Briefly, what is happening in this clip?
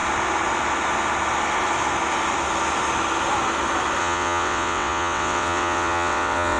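Diesel engine of a Case 1107 EX vibratory soil compactor running steadily as it works an earth embankment.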